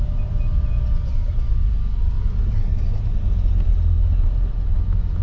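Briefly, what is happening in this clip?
Steady low rumble of engine and road noise inside a moving intercity coach.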